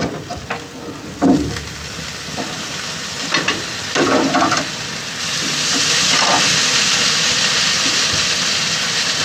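A few light knocks and clicks of a utensil against the grill grate, then pork ribs glazed in barbecue sauce sizzling on the hot smoker grate, a steady hiss that swells about six seconds in and holds.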